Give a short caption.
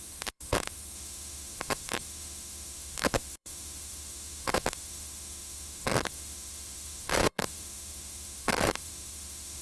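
Blank videotape playing back.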